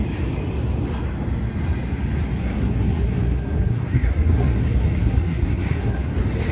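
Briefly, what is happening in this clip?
Intermodal freight train cars rolling past with a steady low rumble.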